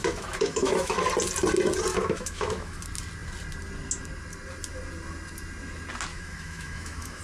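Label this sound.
cooking pot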